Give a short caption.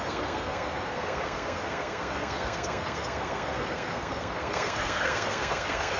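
Steady rush of floodwater flowing along a flooded street.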